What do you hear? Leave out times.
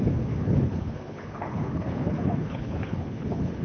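Wind rumbling on the microphone, rising and falling, with a few brief, faint voices.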